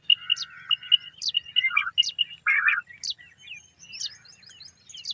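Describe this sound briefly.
Birds chirping and calling: many short, sharp chirps.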